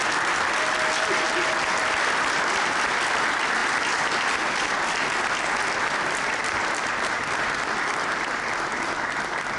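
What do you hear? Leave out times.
A large indoor audience applauding.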